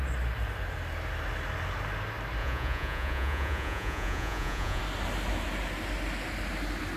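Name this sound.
vehicle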